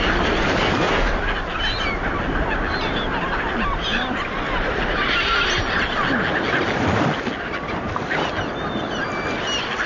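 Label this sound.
bird flock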